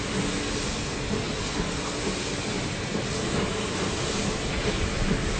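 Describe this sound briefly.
Narrow-gauge steam tank locomotive pulling its coaches, steam hissing from around its cylinders, growing steadily louder as it approaches.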